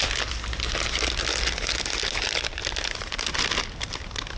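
Plastic packaging crinkling, with light clicks as small parts are handled; busiest in the first four seconds, then fading.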